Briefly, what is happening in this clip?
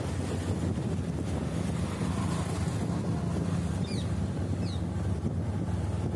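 Motorcycle running steadily on the move, with wind noise on the microphone.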